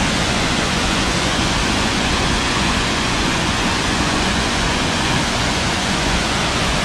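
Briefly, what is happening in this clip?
Wachirathan Waterfall: the steady rush of a tall waterfall pouring onto rocks.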